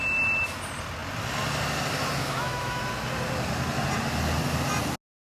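School bus driving past with its engine running, a steady rumble that grows from about one and a half seconds in. There is a brief high beep near the start, and the sound cuts off suddenly about four and a half seconds in.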